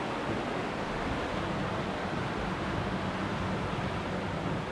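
Underground river rushing steadily through a cave passage.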